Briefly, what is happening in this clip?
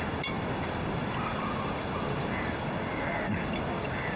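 A few light clinks of forks on plates over a steady background hiss.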